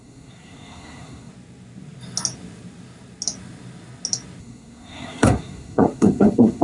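Computer mouse clicks as quiz answers are selected: three light clicks, then a louder click about five seconds in, followed by a quick run of five louder taps.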